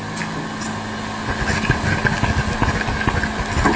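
Smartpen tip writing on paper: a run of small, irregular scratches and ticks, picked up close by the pen's own built-in microphone, over a steady low hum.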